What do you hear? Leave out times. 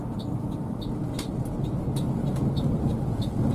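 A three-axle coach's diesel engine running under way, with road noise, heard from inside the cab.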